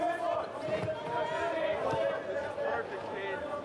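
Indistinct voices talking and calling out over a steady hum, with no clear single sound standing out.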